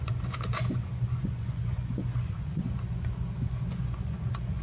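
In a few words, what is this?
bolts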